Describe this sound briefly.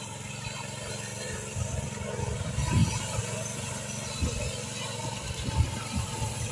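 The small walk-behind tractor engine of a homemade trike running steadily and growing louder as the trike comes closer across boggy ground. A few low thumps are mixed in.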